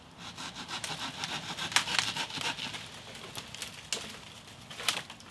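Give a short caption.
Dry dead wood being gathered by hand: a long branch pulled and broken through the undergrowth, its twigs cracking and snapping.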